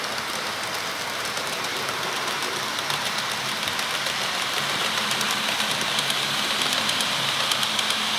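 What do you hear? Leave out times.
OO gauge model trains running along the layout track: a steady rolling rumble of small wheels on rail with a low motor hum.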